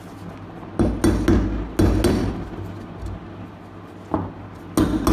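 A steel screwdriver tip clinking and prying against the rusted steel frame of a Beretta Model 1934 pistol: a quick run of five sharp metallic clicks, then three more near the end.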